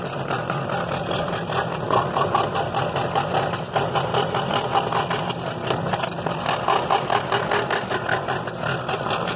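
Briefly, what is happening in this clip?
Scroll saw running steadily with a number 9 blade, cutting through 3/4-inch walnut, the blade stroking rapidly up and down through the wood.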